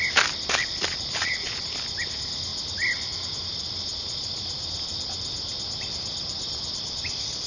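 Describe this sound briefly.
Night ambience of crickets: a steady high trill throughout.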